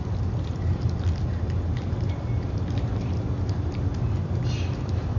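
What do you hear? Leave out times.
Parson Russell Terrier puppy chewing and biting a brussels sprout: soft, scattered crunching clicks over a steady low hum.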